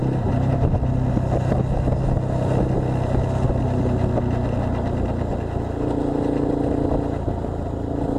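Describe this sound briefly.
Motorcycle engine running under way, heard from on board with heavy wind rush over the microphone.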